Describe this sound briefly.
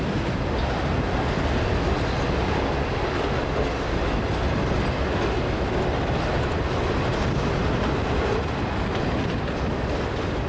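Freight train's cars (covered hoppers, boxcars and tank cars) rolling past: a steady rumble of steel wheels on rail with some clickety-clack.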